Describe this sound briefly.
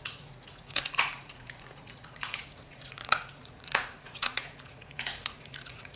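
Small dog chewing and crunching raw chicken wing pieces, bone included, in short sharp cracks.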